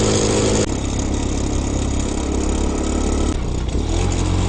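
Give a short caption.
A 125cc Hellcat Raptor (Grom-clone) pit bike engine being ridden, pulling up through the gears. The pitch climbs and drops sharply at each shift several times.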